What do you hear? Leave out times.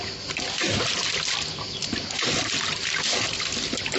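Water from an outdoor tap running into a metal bowl.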